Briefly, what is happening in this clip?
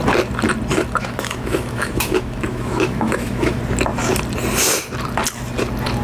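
Close-miked biting and chewing of Korean fried chicken and kimchi rice: a dense, irregular run of crunches and wet mouth clicks, over a steady low hum.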